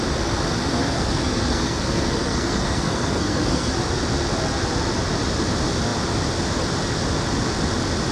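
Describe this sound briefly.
Steady city ambience: an even, continuous wash of traffic and urban noise, with no single sound standing out.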